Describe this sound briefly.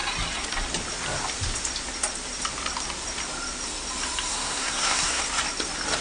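Small scattered clicks and taps.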